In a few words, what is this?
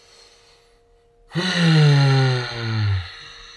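sigh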